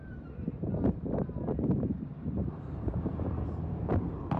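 Diesel semi-truck engine running as the truck approaches along the road: a steady low rumble that firms up in the second half, with wind knocking on the microphone several times.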